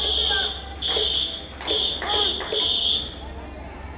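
A shrill, single-pitched cheering whistle blown in five blasts of varying length, mixed with voices shouting along from the stands, then it stops near the end.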